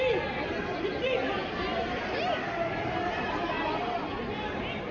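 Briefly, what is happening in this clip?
Crowd chatter: many people talking at once, overlapping voices at a steady level with no single voice standing out.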